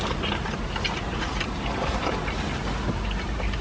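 A person chewing a mouthful of hamburger with the mouth closed: soft, irregular mouth clicks.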